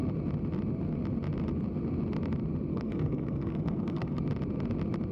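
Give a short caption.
Airliner cabin noise during the climb after takeoff: a loud, steady, deep rumble of jet engines and rushing air heard from inside an Airbus A320, with a faint high whine over it.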